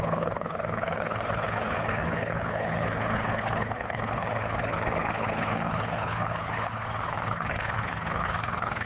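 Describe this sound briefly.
Bell 412 helicopter running steadily: turbine whine and rotor noise with a fast, even blade beat.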